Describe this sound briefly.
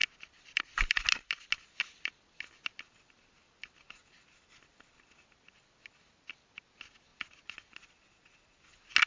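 Grass and dry stalks rustling and crackling against a cat-worn GoPro as the cat pushes through tall vegetation, with scattered clicks and knocks on the camera.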